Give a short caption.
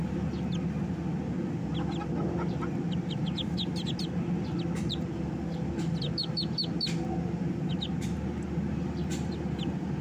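A brood of ducklings peeping: quick runs of high chirps that come in short clusters several times, over a steady low hum.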